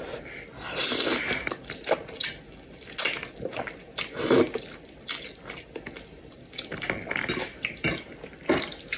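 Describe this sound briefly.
Eating sounds: a metal fork clinking and scraping against a ceramic bowl as spaghetti is twirled and lifted, with chewing in between.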